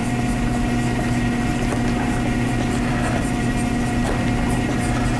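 Pen stylus scratching faintly on a graphics tablet, with a few light taps, over a steady low electrical hum.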